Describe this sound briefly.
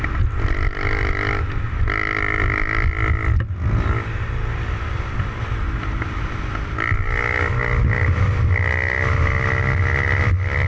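Honda CRF70's small single-cylinder four-stroke engine running on the road at a steady speed, with heavy wind rumble on the microphone.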